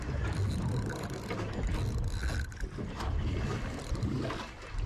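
Spinning reel being cranked to wind in a hooked fish, its gears whirring and clicking, over wind rumbling on the microphone.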